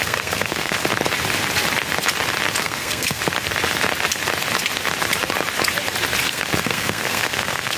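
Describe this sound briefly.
Steady rain falling, with many separate drop strikes on a hard surface over an even rushing hiss.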